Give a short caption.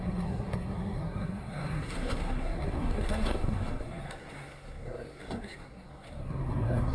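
Dashcam audio from inside a moving car: engine and road noise.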